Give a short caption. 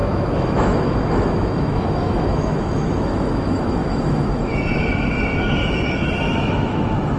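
Moscow Metro train running beside the station platform.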